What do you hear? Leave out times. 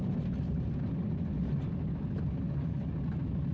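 Hunslet narrow-gauge diesel locomotive's engine running steadily, heard from the cab as the loco rolls slowly along the track.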